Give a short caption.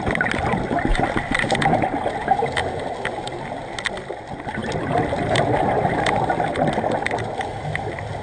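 Scuba diver's breathing through a regulator, heard underwater.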